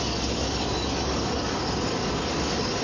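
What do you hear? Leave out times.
Jet airliner's turbofan engines running, a steady rush of engine noise.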